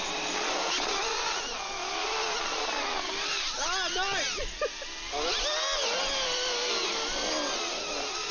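Several tiny ducted micro quadcopters buzzing with a high-pitched motor whine, their pitch rising and falling as the motors rev while they shove each other across the mat.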